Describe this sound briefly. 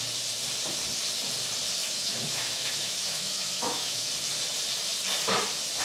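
Grilled cheese sandwiches sizzling in a frying pan on the stove, a steady hiss, with a few light knocks and clatters of kitchenware.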